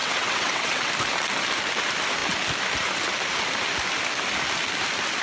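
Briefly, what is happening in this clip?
Rain falling on rainforest foliage and leaf litter: a steady hiss scattered with small drip ticks.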